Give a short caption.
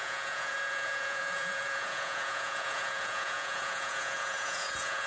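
Router spindle of a home-built CNC router running steadily as it mills foam, with the rush of a dust-collection vacuum drawing chips through a hose at the bit.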